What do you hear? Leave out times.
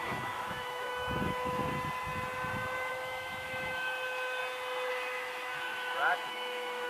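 Electric RC model plane's brushless motor and propeller whining overhead in flight. The pitch holds fairly steady, rising and falling slightly as the throttle changes.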